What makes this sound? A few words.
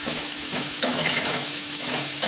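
stir-frying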